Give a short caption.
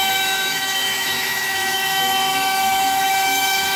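CNC router spindle running with a steady high whine as its bit mills a circular pocket into a wooden board.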